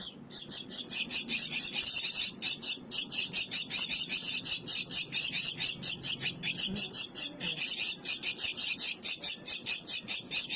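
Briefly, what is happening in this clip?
Javan myna chick giving begging calls for food.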